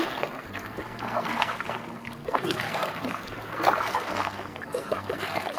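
Water splashing and lapping against a kayak's hull as it moves along, in swells about every second or so.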